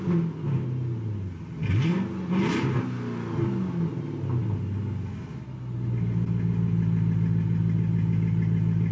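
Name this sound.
car engine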